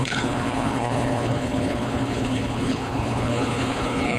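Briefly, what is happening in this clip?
A vibrator with a toothbrush taped to it, buzzing steadily with a low electric hum.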